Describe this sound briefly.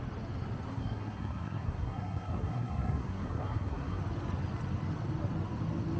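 Street traffic of motorbikes, tuk-tuks and cars heard from a moving vehicle: a steady low rumble of engines, tyres and wind, with a few faint brief high tones.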